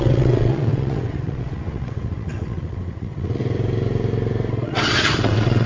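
Small motorcycle engines running at low speed as the bikes pull away slowly, a steady low hum. A brief, harsher noise about five seconds in.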